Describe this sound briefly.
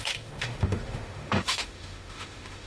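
Kitchen handling sounds: plastic food packs and a cardboard box being handled.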